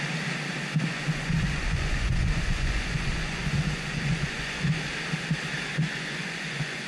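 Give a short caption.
Steady hiss of ocean surf, broken by irregular low thumps.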